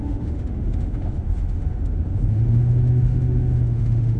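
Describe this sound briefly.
Car driving at road speed, heard from inside the cabin: a steady low rumble of engine and tyres.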